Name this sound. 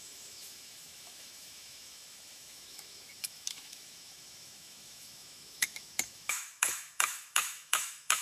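hatchet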